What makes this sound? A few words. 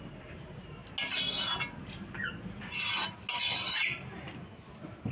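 spoon scraping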